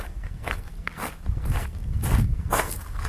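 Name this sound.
footsteps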